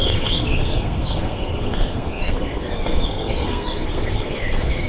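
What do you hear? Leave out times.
Several birds singing and chirping, many overlapping calls, over a steady low rumble.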